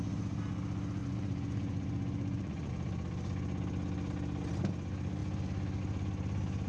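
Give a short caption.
Auto-rickshaw's small engine running steadily.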